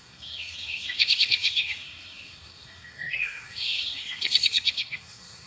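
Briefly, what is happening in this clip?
Songbirds singing.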